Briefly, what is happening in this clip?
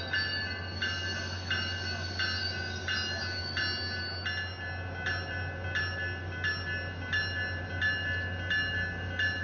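SunRail commuter train arriving.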